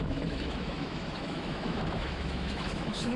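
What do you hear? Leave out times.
Steady low rumble of wind on the microphone aboard a small boat at sea, with a few sharp handling clicks and brief snatches of quiet voices.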